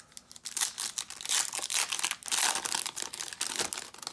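Foil wrapper of a baseball card pack crinkling and tearing as it is ripped open, a run of rustles and snaps with two louder bursts about one and a half and two and a half seconds in.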